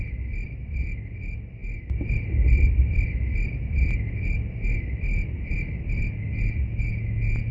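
Cricket chirping in an even rhythm, about two to three chirps a second, over a low background rumble.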